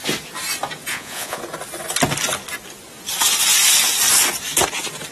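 Fabric scraps rustling and being pulled out of a tray of fabric by hand, with a stretch of rustling about three seconds in and a couple of soft knocks.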